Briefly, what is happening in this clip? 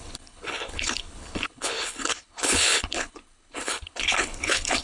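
Close-miked eating sounds of a burger: crisp crunching bites and wet chewing in quick clusters. They are broken a few times by short, abrupt silences.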